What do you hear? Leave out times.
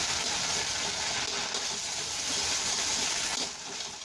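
Garlic and salted egg frying in hot oil, a steady hiss of sizzling as it is stirred, with a few sharp clicks of the utensil against the pan.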